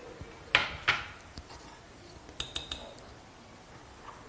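A few faint clicks and light clinks of a plastic measuring spoon knocking against a glass mixing bowl as chili powder is tipped in: two clicks about a second in, then a quick cluster of small clinks with a short ring in the middle.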